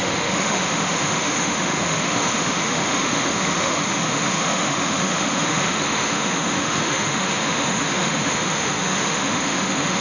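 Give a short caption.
Crane truck's engine running steadily, as a continuous even noise, with faint voices now and then.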